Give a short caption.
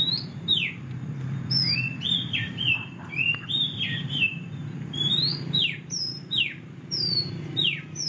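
Songbird singing loudly close by: short whistled phrases of sharply rising and falling notes, one phrase after another with brief pauses.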